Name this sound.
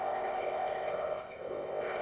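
steam whistle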